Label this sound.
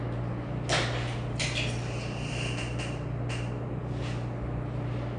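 room noise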